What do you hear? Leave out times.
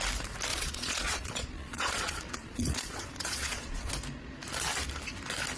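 Gift-wrapping material crinkling and rustling as it is handled and folded by hand, with three low knocks on the table spread through it.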